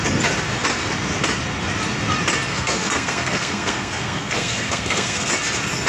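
Pakistan Express passenger coaches passing close by at speed, a steady rumble with the wheels clattering over the rail joints in a quick, uneven run of clicks.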